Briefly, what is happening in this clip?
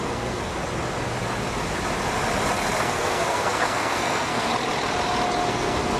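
Irish Rail 22000 Class diesel multiple unit passing close by: a steady, loud rush of wheels on rails and underfloor engine noise.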